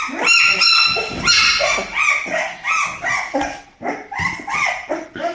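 A 12-day-old Aksaray Malaklı puppy whining in a run of short, high cries, two or three a second, loudest in the first second and a half.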